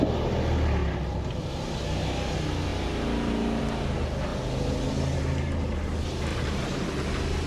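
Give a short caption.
Chevrolet Silverado pickup's engine running and revving as the truck drives, its pitch rising and falling.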